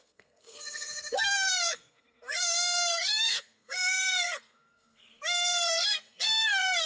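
A goat kid bleating loudly and over and over, about six high cries in quick succession, each under a second long. The kid is held on its back and castrated, and the cries are distress calls.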